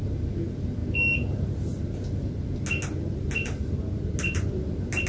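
PIN pad of a cash deposit kiosk beeping as its keys are pressed: one beep about a second in, then four short beeps, each with the click of a key, less than a second apart. A steady low hum runs underneath.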